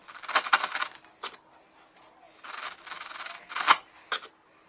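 Wood chisel pushed by hand paring waste from a dovetail joint down to the gauge line: two bouts of crisp slicing and crunching of wood fibres, the second ending in a sharp crack, with a short click about one and a half seconds in and another snap just after four seconds.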